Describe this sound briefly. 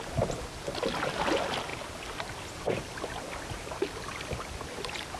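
Kayak paddling: paddle blades dipping and splashing and water lapping against the hull, with scattered knocks and some wind on the microphone.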